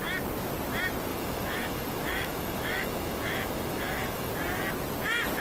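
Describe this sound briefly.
A hen duck.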